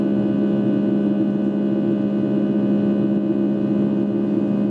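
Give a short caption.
Cabin noise of a Boeing 757-200 climbing after take-off: the loud, steady drone of its Rolls-Royce RB211 jet engines, with several humming tones.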